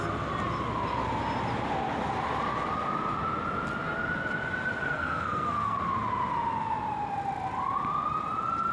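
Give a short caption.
A siren wailing slowly.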